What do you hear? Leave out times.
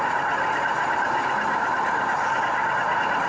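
Sound-fitted OO gauge model diesel locomotive running.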